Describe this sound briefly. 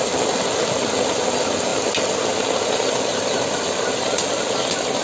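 A steaming pot over an open wood fire: a steady hiss with scattered sharp crackles from the burning wood.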